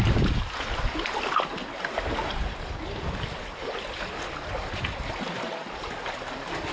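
Wind buffeting the microphone in irregular low gusts, heaviest in the first second, over a steady wash of water.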